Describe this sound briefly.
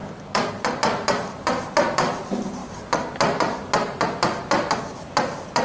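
A pen tapping and clicking against a writing board as words are handwritten.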